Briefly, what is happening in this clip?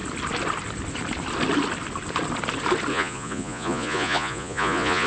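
Legs in rubber chest waders sloshing through shallow, duckweed-covered swamp water, step after step. A steady high-pitched insect chirring runs underneath.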